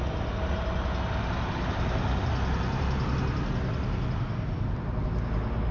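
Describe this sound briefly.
Vehicle engine and road noise from a slowly moving vehicle: a steady low rumble.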